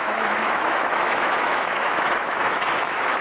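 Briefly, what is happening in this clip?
A crowd of guests applauding: a long, steady round of clapping.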